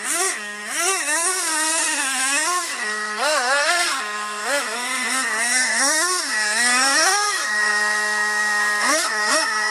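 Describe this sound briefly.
Traxxas Revo 2.5 RC monster truck's 2.5 cc two-stroke nitro engine, revving up and down over and over as the truck is driven.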